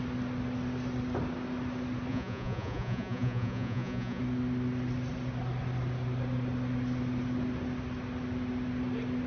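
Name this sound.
mechanical hum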